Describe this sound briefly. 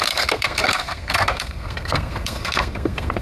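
Crackling and crinkling of plastic food packaging, with sharp clicks, as cling film is pulled off a foam tray of sliced pork belly and a clear plastic clamshell pack is handled.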